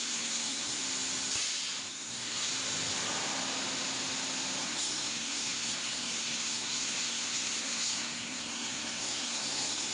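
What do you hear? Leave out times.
Thermocol (expanded polystyrene) factory machinery running with a steady hum and constant hiss.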